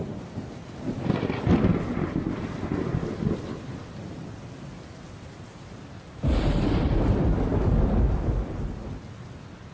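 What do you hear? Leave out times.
Steady rain with several rolls of thunder swelling and fading.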